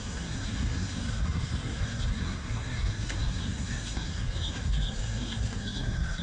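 Outdoor ambience: an uneven low rumble of wind on the microphone under a faint steady hum, with a bird chirping faintly in short pairs in the second half.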